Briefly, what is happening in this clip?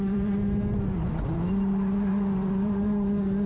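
Rotax DD2 kart's 125cc two-stroke engine at race pace, heard from on board. Its pitch climbs steadily along each straight and drops sharply when the driver lifts for a corner, several times over.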